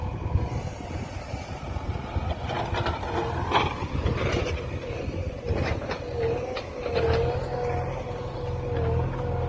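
JCB backhoe loader's diesel engine running steadily, with a held whine that wavers slightly in pitch, and a few sharp knocks in the first half.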